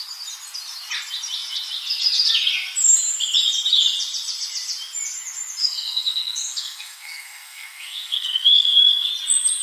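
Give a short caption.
A songbird singing.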